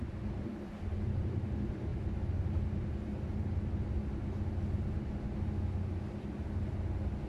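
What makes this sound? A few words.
ship engine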